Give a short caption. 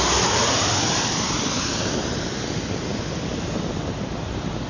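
Lockheed C-130 Hercules four-engine turboprop passing low directly overhead on landing approach.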